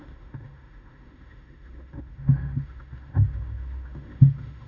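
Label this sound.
sailboat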